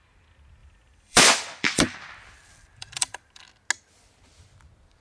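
Ataman M2R .35-calibre PCP air rifle firing one shot: a single sharp, loud report with a short fading tail, followed within about half a second by two more sharp cracks. About a second later come a few light clicks as the action is worked for the next shot.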